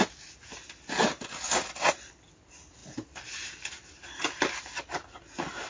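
Cardboard mailer envelope being torn open by hand: a run of short, faint tearing and crinkling bursts.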